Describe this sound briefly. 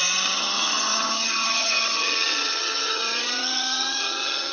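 Nitro engine and rotor of a T-Rex 700N radio-controlled helicopter in flight, growing steadily louder as it comes closer.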